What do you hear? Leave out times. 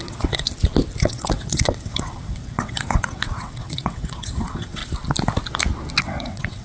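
Shih Tzu chewing a No-Hide bully stick.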